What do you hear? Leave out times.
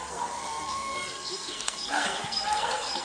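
Voices of people talking across an open field.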